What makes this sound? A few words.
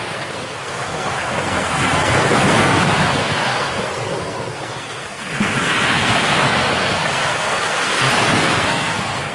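ocean waves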